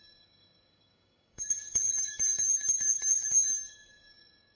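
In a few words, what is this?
altar bell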